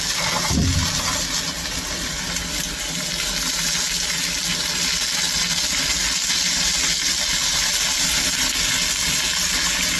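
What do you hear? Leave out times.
Pork steak, mushrooms, onions and peppers sizzling steadily on a coal shovel held in a steam locomotive's firebox, over the hiss of the coal fire.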